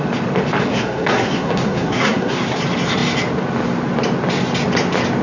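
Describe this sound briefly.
Pen writing on paper in short, scratchy strokes with pauses, and a couple of soft knocks on the table.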